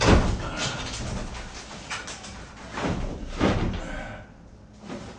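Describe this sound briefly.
Wooden boards being knocked loose and banging: a few sharp knocks.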